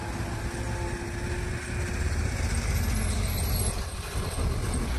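Diesel engines of heavy goods trucks running as they climb the grade, with a container truck passing close by; a deep steady drone that grows louder about two seconds in.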